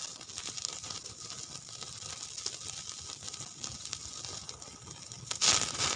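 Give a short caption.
Wood campfire crackling and hissing, with a steady stream of small pops.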